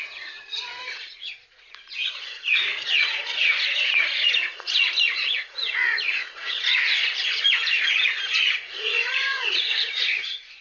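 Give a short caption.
Many small birds chirping busily.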